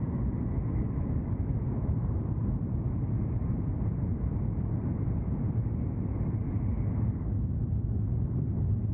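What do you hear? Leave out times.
Steady interior running noise of an N700 series Shinkansen high-speed train in motion: a low rumble.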